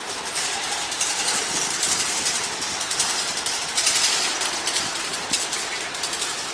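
Covered hopper freight cars rolling past, their steel wheels clattering and knocking on the rails, with a louder stretch of rattling about halfway through.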